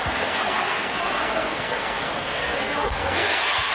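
A basketball bouncing on a hardwood court as a player readies a free throw, over steady arena crowd noise. About three seconds in, the crowd noise swells into cheering as the free throw goes in.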